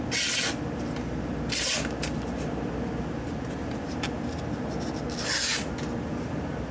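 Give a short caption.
Thin plastic of a Cardsharp credit-card-sized folding knife being handled: a run of short scrapes and clicks.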